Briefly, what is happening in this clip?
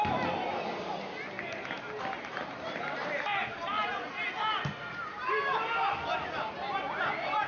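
Several voices shouting and talking over one another during a football match.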